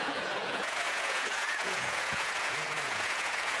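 Studio audience applauding, a steady wash of clapping with a few faint voices in it, cut off abruptly near the end.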